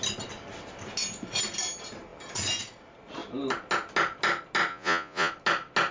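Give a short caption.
Hammer blows on the stuck closing plate of a Kohler KT17 twin engine to break it loose: a few scattered metallic clanks.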